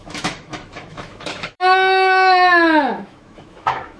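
A boy's long, wordless held vocal "aah", steady for about a second and then sliding down in pitch, preceded by a few light clicks of small plastic toy pieces being handled and fitted together.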